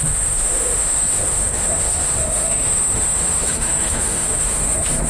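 A steady high-pitched whine, even and unbroken, over faint low scuffs from a fine paintbrush working watercolour onto a small paper card.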